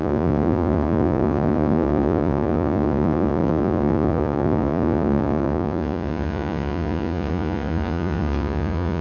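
Steady jet engine noise heard inside an airliner's cabin in flight. About five and a half seconds in it gives way to a deeper rumble with faint steady whines, from a regional jet on the airport ramp.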